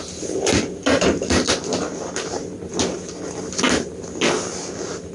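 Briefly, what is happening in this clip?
Irregular rustling and light knocks as Air Jordan 13 sneakers are pulled onto the feet and set down on a wooden floor.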